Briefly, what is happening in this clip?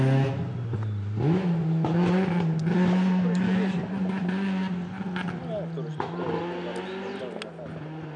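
Opel Kadett GSi rally car's four-cylinder engine accelerating hard away from a corner, its pitch climbing through a gear.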